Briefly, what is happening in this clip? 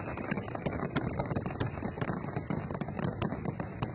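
Fireworks display at full barrage: a continuous din of overlapping bangs with many sharp crackling pops throughout.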